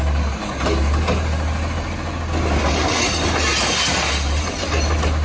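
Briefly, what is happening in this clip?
Recycling garbage truck working its route.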